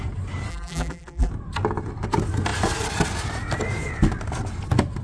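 Cardboard model-kit box being handled with its flaps held open: light taps, knocks and rustles of the card under the fingers. A faint thin squeak rises and falls around the middle, over a steady low hum.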